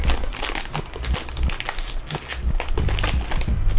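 Plastic snack pouch crinkling in a run of irregular rustles as hands grip and pull at its tear-open top, a hard-to-open bag.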